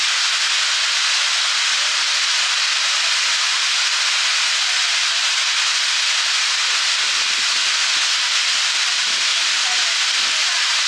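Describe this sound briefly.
Park fountain's water jets splashing steadily into the pond basin, a constant hiss of falling spray.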